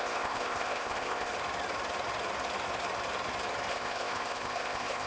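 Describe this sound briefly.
Barge engine starting.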